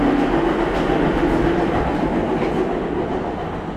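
Loud steady mechanical roar with a low hum running through it, easing slightly toward the end.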